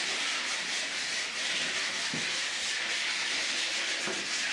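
Fine-grit sandpaper rubbed by hand over a stained and polyurethaned fiberglass door, making a steady scratchy hiss of back-and-forth strokes. It is a light scuff-sanding to take off flaking finish and give the surface tooth before priming.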